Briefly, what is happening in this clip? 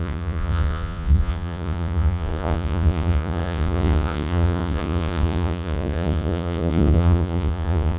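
Enduro dirt bike's engine running at low revs at riding pace, with wind buffeting the microphone.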